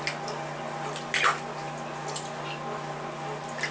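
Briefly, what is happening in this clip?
Pekin ducklings paddling in shallow bathwater in a tub: scattered small splashes and drips.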